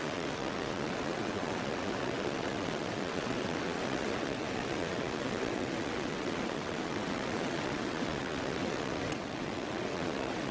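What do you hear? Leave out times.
River rapids and whitewater below a dam spillway at high water, rushing in one steady, even wash of noise.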